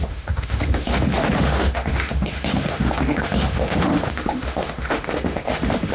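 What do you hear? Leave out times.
Puppies and a small dog moving about, their claws tapping and paws scrabbling on the tiled floor and blanket in a run of irregular small clicks and rustles.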